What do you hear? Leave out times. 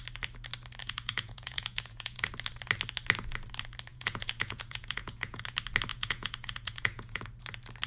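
Continuous fast typing on a Mode 80 mechanical keyboard with an FR4 plate, bottom foam only, lubed Mauve switches with TX films and GMK Olive keycaps: a steady, dense stream of key clicks.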